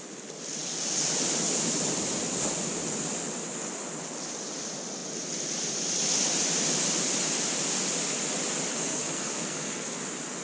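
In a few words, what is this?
waves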